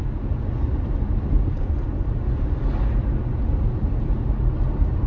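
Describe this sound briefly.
Steady road and engine rumble of a moving car, heard from inside the cabin.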